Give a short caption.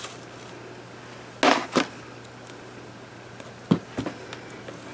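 Hand rubbing over the back of a gel plate mounted on an acrylic block, pressed onto a journal page: two soft brushing stretches.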